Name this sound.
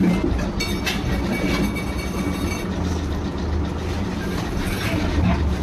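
cooking utensils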